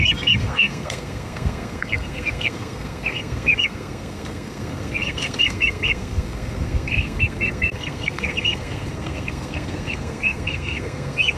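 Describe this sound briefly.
Ducklings peeping, many short high calls in quick runs.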